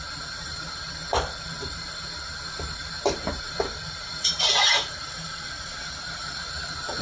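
Sparse kitchen clatter: a few light clicks and knocks of pots and utensils, with a short scraping rustle about four and a half seconds in.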